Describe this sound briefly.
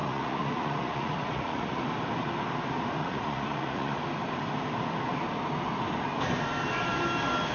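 Inside a Tokyo Metro Ginza Line subway car running through a tunnel between stations: a steady rumble of wheels and running gear.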